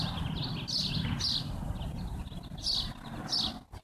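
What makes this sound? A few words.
bird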